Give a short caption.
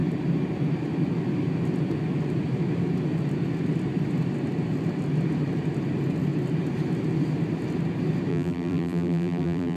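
Steady cabin noise inside a Boeing 747-400 on final approach with flaps extended.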